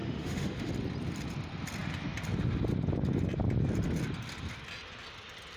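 Wind buffeting the phone's microphone while cycling, a low rumble that swells in the middle and eases off near the end.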